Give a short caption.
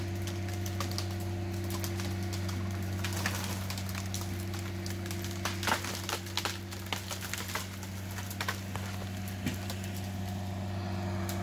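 Vermeer S925TX compact tracked loader's engine running at a steady speed while its winch pulls over a storm-damaged leaning tree.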